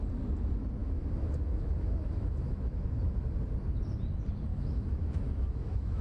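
Boeing 737-400's twin CFM56-3 turbofan engines at climb power just after takeoff. The airliner makes a loud, steady low rumble as it climbs away.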